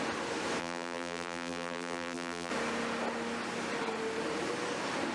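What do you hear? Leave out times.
Cat 336F demolition excavator with a Cat C9.3 diesel running steadily, a drone with a whine from its engine and hydraulics that comes and goes, under a constant hiss.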